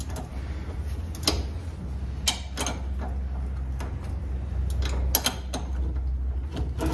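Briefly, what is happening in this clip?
Ratchet wrench clicking in irregular runs as a seat-belt mounting bolt is worked loose, with knocks of metal tools.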